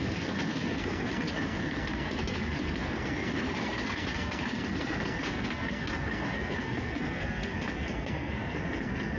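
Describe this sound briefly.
Kangra Valley narrow-gauge toy train running, heard from on board: the steady running noise of the wheels and coaches on the track.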